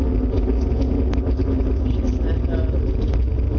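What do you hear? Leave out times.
A steady low drone of several held tones over a deep rumble, the unexplained 'strange sky sound' of the viral recordings, with a few short clicks.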